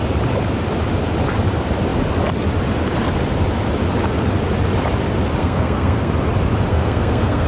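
Steady rush of creek water running over shallow rocks and a small waterfall.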